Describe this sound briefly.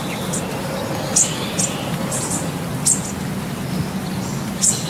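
Birds chirping in a looping background ambience.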